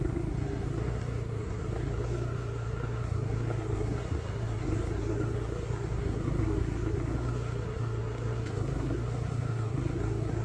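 Chery one-ton mini excavator's Briggs & Stratton 13.5 hp engine running steadily under load while digging, with a high whine that wavers slightly in pitch.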